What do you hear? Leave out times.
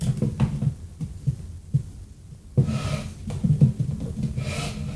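Handling noise from a plastic doll and toy horse being moved about on a table.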